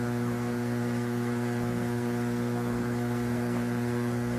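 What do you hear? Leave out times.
Steady electrical mains hum with a stack of even overtones running through the broadcast audio feed, unchanging throughout.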